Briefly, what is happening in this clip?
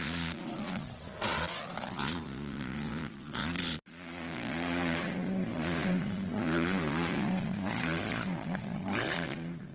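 Quad ATV engines revving hard, their pitch rising and falling with the throttle.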